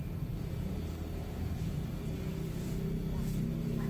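Straight razor scraping stubble on the chin and neck, with faint strokes near the end, over a steady low rumble.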